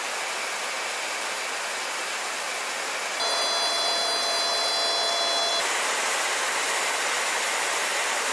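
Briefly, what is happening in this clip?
Steady roar of airflow and jet engine noise inside a B-52H bomber's cockpit in flight.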